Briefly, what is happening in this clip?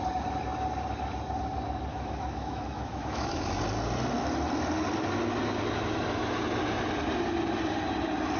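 Malkit 997 combine harvester running in the field: its engine, threshing drum and belt-driven pulleys giving a steady mechanical din with a constant whine.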